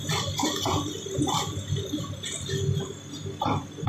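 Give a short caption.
Minced pork, corn and onion sizzling in a frying pan.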